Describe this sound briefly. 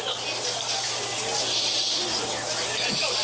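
Spectators talking in the background in broken, overlapping snatches, over a steady low hum.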